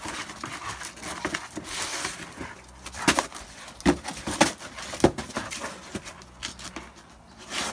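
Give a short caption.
A chocolate Labrador worrying a cardboard box: irregular crumpling, flapping and scraping of cardboard dragged over stone paving, with sharp knocks and scuffs here and there.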